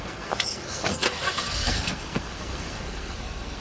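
A couple of short clicks, then a car engine starts about two seconds in and runs on with a low, steady rumble.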